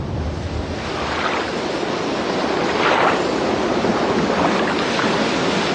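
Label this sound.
sound effect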